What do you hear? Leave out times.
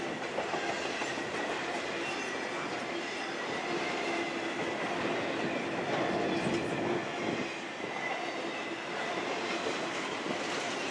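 Intermodal freight cars of a passing train rolling by, steel wheels running over the rails with a dense, steady noise and many small knocks.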